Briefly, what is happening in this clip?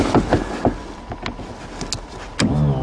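Scattered clicks, knocks and rustling.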